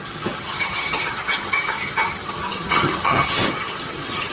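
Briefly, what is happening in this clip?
Kitchen tap running while crabs are rinsed in the sink.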